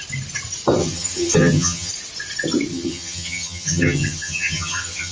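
Duck eggs being lowered by hand into a plastic jar of brine for salting: water sloshing and plopping, in about six separate splashes.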